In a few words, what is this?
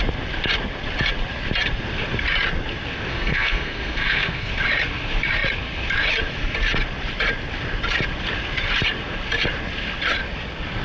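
footsteps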